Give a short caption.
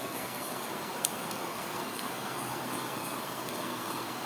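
Forest pond ambience.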